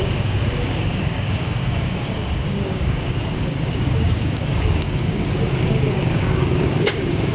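Steady street background noise: a low traffic rumble with faint voices, and a few crinkles and ticks of thin plastic bags being handled.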